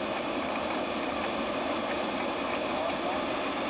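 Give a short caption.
Side-channel (regenerative) air blower for pond aeration running steadily with a stainless steel silencer held on its port: an even rush of air with a steady high whine on top.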